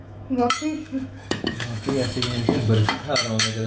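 Cutlery and a ceramic baking dish and plates clinking and knocking as food is served, with people talking over it.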